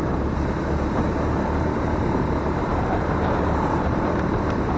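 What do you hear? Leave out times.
Honda automatic scooter's small single-cylinder engine running steadily under way.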